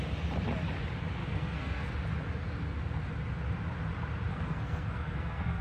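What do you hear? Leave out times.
Steady low rumble of car engines and exhaust heard at a distance, with wind on the microphone.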